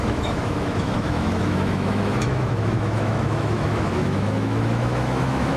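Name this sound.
truck engine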